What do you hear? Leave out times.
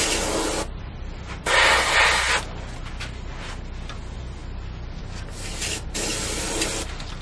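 Suction-fed airbrush spraying spirit stain in about five short hissing bursts.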